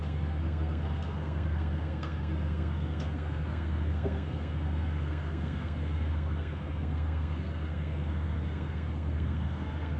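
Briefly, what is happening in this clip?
Fishing boat's inboard diesel engine running steadily at low speed: a low, even drone with a slight slow pulse.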